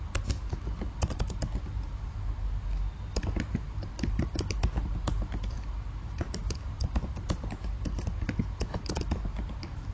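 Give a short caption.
Typing on a computer keyboard: irregular runs of keystroke clicks with short pauses between bursts, as terminal commands are entered.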